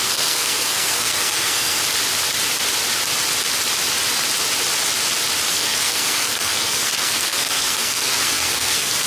AMB FryingOnions FoleyRainStorm
Sound taken from frying onions in a pan. Foley represents rain. Captured indoors.
Sound Devices MixPre-6 and Sennheiser 416.
rain, foley, weather, storm